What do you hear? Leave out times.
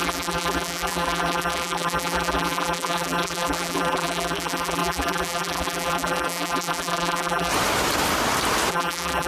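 Steady rain falling, with scattered sharper drop hits standing out.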